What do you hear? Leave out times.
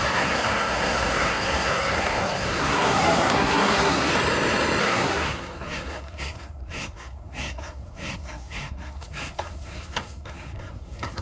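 Propane torch flame hissing steadily into the base of a bee smoker as its fuel is lit.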